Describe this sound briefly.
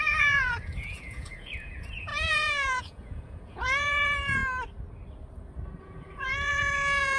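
Calico cat howling.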